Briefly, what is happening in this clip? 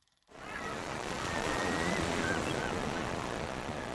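Ocean surf.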